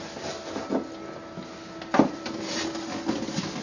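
Light plastic knocks and clicks as an egg incubator's lid is handled and set in place, the sharpest just after two seconds in, over a faint steady hum.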